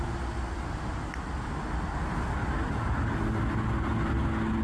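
A single sharp click about a second in, a putter striking a golf ball on a long uphill putt, over a steady low outdoor rumble.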